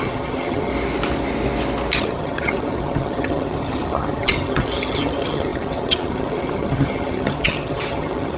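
A person chewing a mouthful of rice and fish, with wet mouth smacks, and fingers squishing rice on a plate while eating by hand. A few sharp clicks stand out, the loudest about one and a half, four and seven seconds in.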